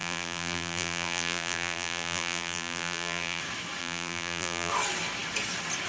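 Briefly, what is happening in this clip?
A tadka of mustard seeds and ajwain sizzling in a pan: a steady hiss with fine crackles. A few soft knocks of a knife against a steel plate as dhokla is cut.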